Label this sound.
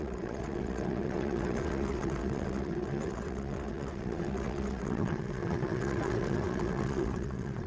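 bicycle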